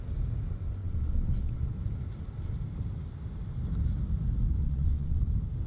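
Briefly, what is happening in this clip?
Wind buffeting the microphone outdoors: a loud, uneven low rumble that swells and eases.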